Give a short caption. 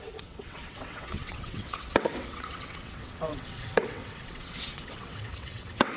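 Meat cleaver chopping raw meat and bone on a thick round wooden chopping block.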